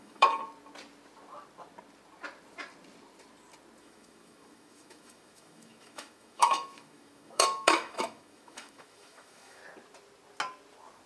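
Metal lid of a large cooking pot being lifted off and set back on, clanking against the rim with a short ringing: two knocks near the start, lighter taps in between, and a cluster of four clanks about six and a half to eight seconds in.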